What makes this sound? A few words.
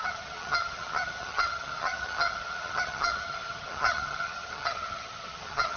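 goose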